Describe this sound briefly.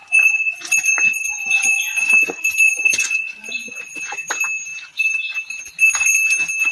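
A small cattle bell hung on a calf's neck rings over and over as the calf walks, each clank leaving a steady high ringing tone.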